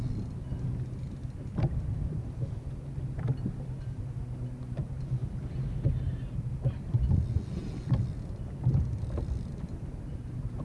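Wind buffeting the microphone and small waves slapping against a plastic kayak hull, with irregular hollow knocks.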